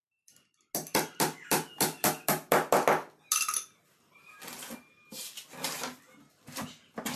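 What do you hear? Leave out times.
A hammer driving nails into a plywood speaker cabinet.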